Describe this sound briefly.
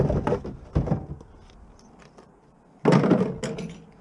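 Empty drink bottles being handled and tipped about, clattering and crackling in irregular bursts.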